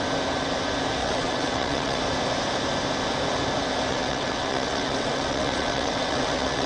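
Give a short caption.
Steady drone of a twin-motor radio-controlled plane's propellers, picked up by its onboard camera, with a hiss of rushing air.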